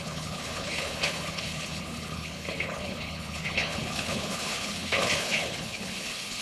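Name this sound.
truck engine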